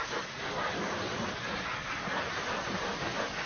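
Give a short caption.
Pressure washer lance jetting water onto the steel bodywork of a concrete mixer truck, a steady hiss of spray striking the metal.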